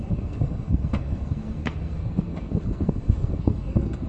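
Outdoor background with no speech: a steady low rumble of street and wind noise, with a few faint clicks.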